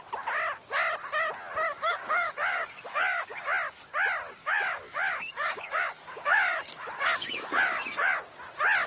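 Meerkat pup calling over and over: a quick run of short rising-and-falling squeaky calls, about two or three a second.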